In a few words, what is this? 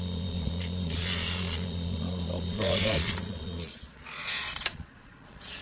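brush scrubbing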